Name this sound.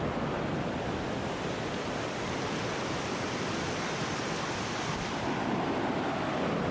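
waterfall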